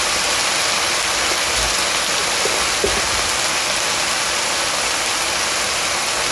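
Chopped bok choy, onion and chili frying in oil in a pan, a steady sizzle as the vegetables' water cooks off. There is one light knock about two and a half seconds in.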